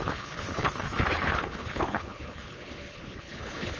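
Small motorboat underway: its engine runs under wind noise on the microphone and water splashing. The splashing is choppy for about the first two seconds, then settles into a steadier rush.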